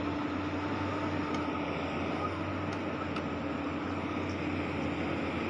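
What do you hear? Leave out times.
Steady, loud drone of heavy diesel engines running at low speed, with a constant low hum and a steady mid-pitched tone and no sudden events.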